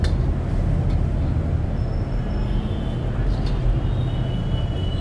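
Steady low roar of a gas burner firing under a large iron kadai of simmering gravy, with a long metal ladle knocking against the pan twice, once just after the start and once past the middle.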